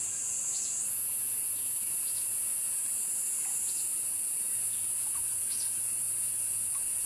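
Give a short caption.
Cicadas singing.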